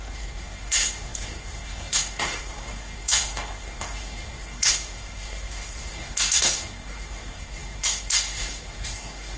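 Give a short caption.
Juvenile white-rumped shama (murai batu trotol) giving its 'tretek' call: sharp single tek notes at irregular intervals.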